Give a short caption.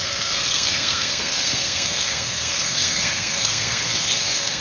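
Birds calling against a steady outdoor background hiss.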